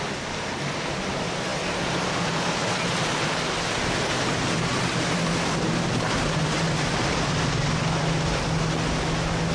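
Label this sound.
surf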